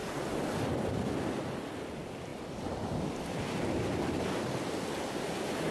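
Choppy waves washing onto a shore in strong wind, with wind buffeting the microphone. The surf swells about half a second in and again around three and a half seconds in.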